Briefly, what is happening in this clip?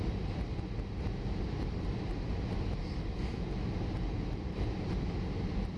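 Steady cabin noise inside an Airbus A320 on descent: an even, low rumble of the jet engines and airflow, heard from a window seat beside the engine.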